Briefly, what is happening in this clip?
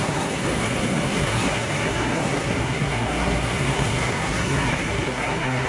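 A Class 43 HST (InterCity 125) passing at slow speed into a station: the diesel power cars run steadily over continuous wheel-on-rail noise.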